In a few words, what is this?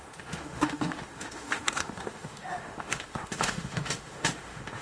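handling noise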